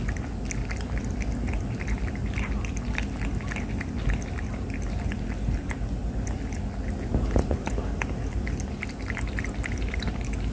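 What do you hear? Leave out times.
Cat lapping water from a pet water fountain: runs of quick, small wet tongue laps with short pauses between spells.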